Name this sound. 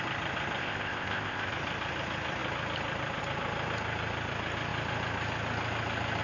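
tractor engine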